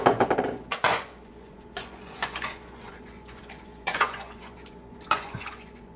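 Metal spoon knocking against the side of a stainless steel stock pot while stirring a chicken stew: about half a dozen separate clanks spread over several seconds, the first ones ringing briefly.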